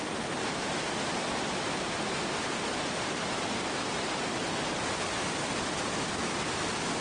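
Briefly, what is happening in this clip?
Waterfall: water rushing and splashing over rocks in a loud, steady roar.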